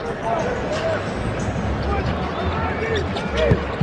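Basketball being dribbled on a hardwood court, heard as scattered bounces over a steady arena crowd murmur, with faint voices in the background.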